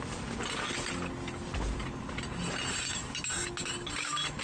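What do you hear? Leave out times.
Scattered clinks and knocks of glass and tableware being handled.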